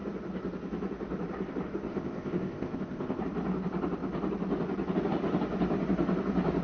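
LBSCR Terrier 0-6-0 tank engine working steam as it propels a single coach in push-pull mode, its exhaust beats and the wheels running on the rails growing steadily louder as the train approaches.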